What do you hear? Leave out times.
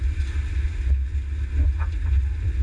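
Tractor pulling a no-till manure injector through corn stubble: a steady engine hum with the noise of the implement working.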